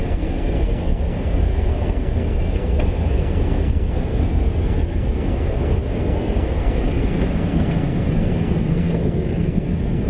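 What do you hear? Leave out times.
Steady loud drone of a skydiving jump plane's engine and propeller inside the cabin, mixed with rushing wind.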